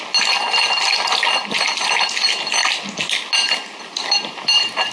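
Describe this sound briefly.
Papillon dog eating udon noodles and vegetables in broth from a glazed ceramic bowl: wet lapping and chewing with many small clicks, and clusters of clinks where its teeth knock the bowl and it rings briefly.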